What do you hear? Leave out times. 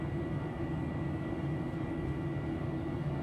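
Steady roar inside the cabin of a Boeing 737-800, climbing after takeoff, with its CFM56-7B turbofan engines running. A thin, steady high whine sits over the low rumble.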